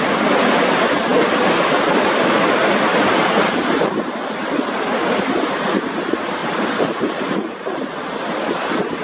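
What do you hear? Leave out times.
Rushing water: a steady hiss-like noise without deep rumble.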